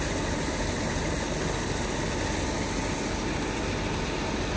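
Small truck's engine idling steadily.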